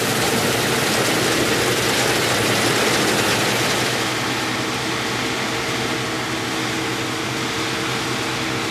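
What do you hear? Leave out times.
Claas Lexion 560 Terra-Trac combine harvester working in barley: its engine and threshing machinery run steadily with a continuous hum.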